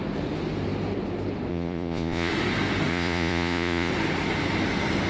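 A steady low hum, then about two seconds in the CEMSA PWF1510 pressure washer is switched on: its electric motor and plunger pump start and run with a sudden, louder steady whir and hiss.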